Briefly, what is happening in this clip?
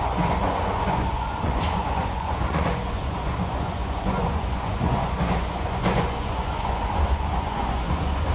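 Interior of an SMRT C151A metro car (Kawasaki & CSR Sifang) running along the track: a steady low rumble of wheels on rail with scattered light knocks, and a motor whine that slowly falls in pitch.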